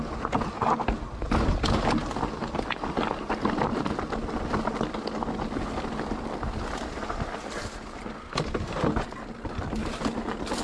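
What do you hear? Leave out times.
Mountain bike riding a rough, rocky trail.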